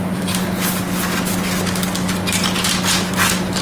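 Soft rustling and light scraping as a wooden cigar box and the thin paper sheet over its cigars are handled, a few faint scratchy clicks spread through it, over a steady low hum.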